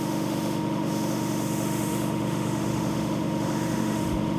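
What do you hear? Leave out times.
Pressure washer's motor running steadily, a continuous even drone.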